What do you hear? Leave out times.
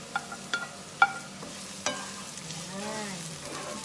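Chopped onion sizzling in hot annatto oil in a frying pan.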